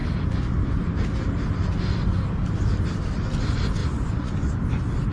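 Steady low rumble of wind buffeting the microphone outdoors, with no distinct events.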